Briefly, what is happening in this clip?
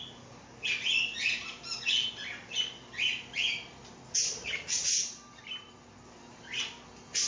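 Budgerigars chirping and squawking in many short, high calls.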